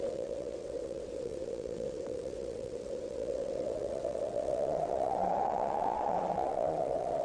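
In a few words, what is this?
wind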